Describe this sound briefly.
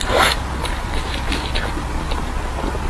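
Close-miked eating sounds: a person biting into and chewing soft chocolate-glazed pastry buns dipped in melted chocolate, heard as scattered short mouth smacks and clicks over a steady low hum.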